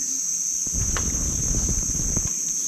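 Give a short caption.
Insects trilling steadily on one high note.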